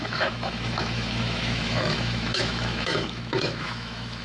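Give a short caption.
A metal spoon stirring rotini pasta, pork and onions in thick barbecue sauce in a pot: scattered clicks and scrapes of the spoon against the pot over a faint steady hiss.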